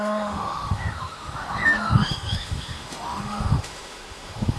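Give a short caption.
Fallow buck giving its rutting groan.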